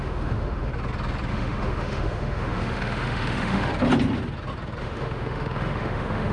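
Diesel engine idling steadily with a low rumble, with a single metallic clunk about three and a half seconds in.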